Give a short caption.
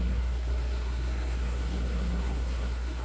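Honda S2000's DOHC VTEC four-cylinder engine idling steadily just after a cold start, with a freshly adjusted valve lash. It sounds pretty good so far, without the misfire it had at cold idle before.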